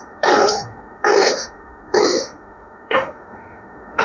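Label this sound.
spoon in bowl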